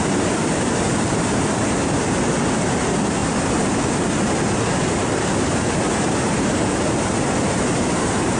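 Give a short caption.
Steady, loud rushing of water with no break or change.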